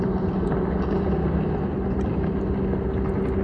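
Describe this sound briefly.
Boat engine running at a steady, unchanging pitch, a low hum over a haze of wind and water noise.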